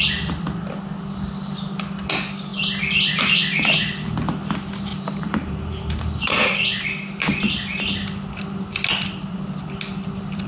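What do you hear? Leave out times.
Scattered sharp clicks and knocks of small metal parts being handled as a shift cable and its bracket are worked into place in an outboard remote control box.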